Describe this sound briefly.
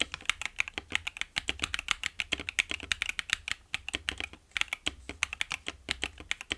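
Continuous fast typing on a KBD67 Lite R3 mechanical keyboard with a polycarbonate plate, Outemu Cream Green switches and Domikey Fading Cherry-profile PBT keycaps: a dense run of keystroke clicks.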